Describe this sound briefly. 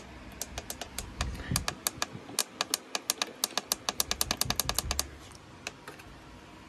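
Plastic buttons on an M15 Bluetooth speaker's control panel being clicked.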